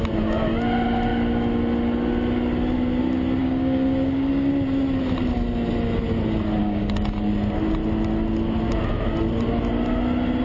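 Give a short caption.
Honda S2000 AP1's 2.0-litre four-cylinder engine under hard acceleration on track, heard from inside the cabin, its pitch climbing through each gear and dropping back at the shifts, several times over.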